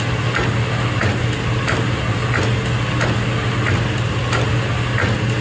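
Epson P405 DTF printer running a print job: a sharp click about every two-thirds of a second as the print head carriage sweeps back and forth, over a low steady hum.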